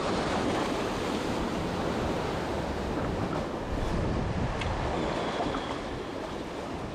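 Wind buffeting the microphone over the wash of waves.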